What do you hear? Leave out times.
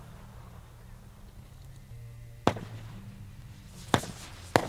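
Aerial fireworks display.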